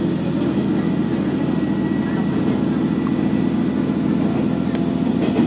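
Inside a KiHa 120 diesel railcar running along the line: a steady low diesel engine drone with running noise from the car, and one brief click about four and a half seconds in.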